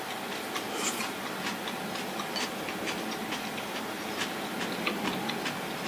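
Close-up eating sounds of a person chewing yakisoba noodles with cabbage and menma: a string of small irregular clicks and smacks from the mouth, over a faint steady hum.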